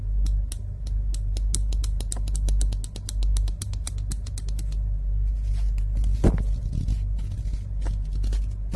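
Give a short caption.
Fingers tapping and scratching a white plastic bottle close to the microphone.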